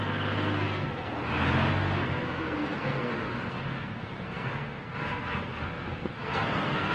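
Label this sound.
truck engine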